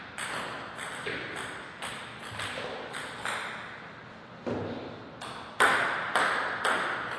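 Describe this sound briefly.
Table tennis rallies: the celluloid-type ball clicking sharply off rackets and the table in quick alternating strokes.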